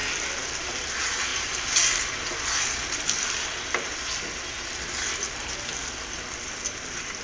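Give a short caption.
Vegetables sizzling steadily in a frying pan while a spoon stirs in a dollop of yogurt.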